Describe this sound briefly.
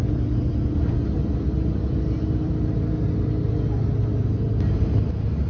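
A moving bus's engine drone with road noise, heard from inside the passenger cabin: a steady low hum that holds even throughout.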